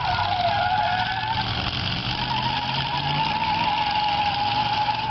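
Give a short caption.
Demolition derby cars' engines revving up and down.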